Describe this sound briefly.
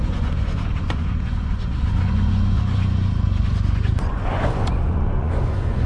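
A motor vehicle's engine idling steadily, with a few light clicks from handling a handlebar-mounted tyre pressure monitor display.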